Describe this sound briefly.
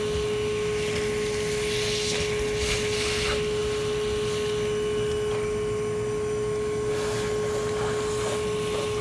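Cordless bee vacuum (Everything Bee Vac) running steadily with a constant one-pitch motor hum while its hose sucks honey bees off a metal grille. Brief louder rushes of noise come now and then as the nozzle takes in bees.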